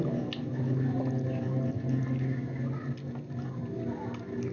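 Wet mouth sounds of someone chewing and sucking on adobo-braised chicken feet, with small smacks and clicks, over low, steady, droning tones.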